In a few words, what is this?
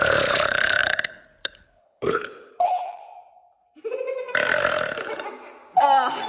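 burp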